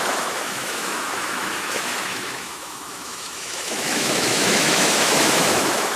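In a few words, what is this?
rushing noise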